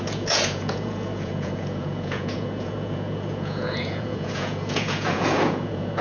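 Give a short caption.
Scattered knocks and clatter of household items being handled and set down.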